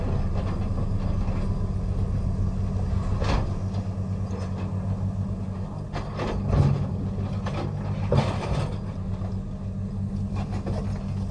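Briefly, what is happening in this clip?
Komatsu PC300 excavator working an Xcentric Ripper into rock, a steady low machine drone throughout.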